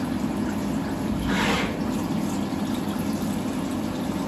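Syil X7 CNC mill running an M3 tapping cycle in aluminium, its steady hum under the splash of flood coolant over the part. A brief louder hiss comes about one and a half seconds in.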